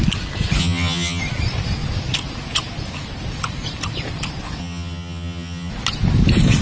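Close-up eating sounds of a person biting and chewing a chicken leg: scattered wet lip smacks and clicks, with a low rumble that grows louder near the end.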